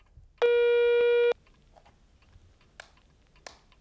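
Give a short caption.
Telephone line tones.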